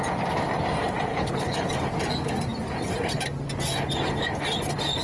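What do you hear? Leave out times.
Shantui bulldozer working: its diesel engine runs steadily under load while its steel tracks clank and squeal irregularly.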